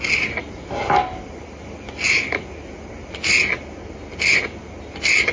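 Kitchen knife slicing black sea cucumber on a cutting board: about six short scraping strokes, roughly one a second, with one sharper knock about a second in.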